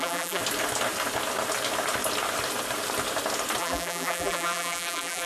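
Sliced onions and freshly added ginger-garlic paste frying in hot soybean oil in a non-stick pan: a steady sizzle made of many small crackles.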